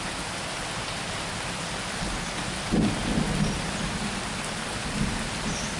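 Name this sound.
rain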